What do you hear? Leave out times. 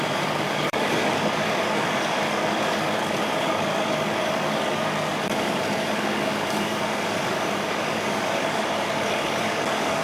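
Volvo truck's diesel engine running steadily under way, with road and tyre noise, heard from inside the cab.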